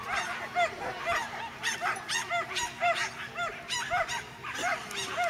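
Several dogs barking at once: short, high, rapid barks about three a second, with other barks overlapping at different pitches.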